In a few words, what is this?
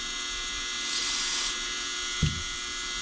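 electrical hum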